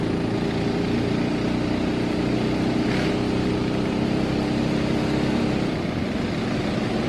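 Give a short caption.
ATV engine running steadily at cruising speed, heard from on board while riding.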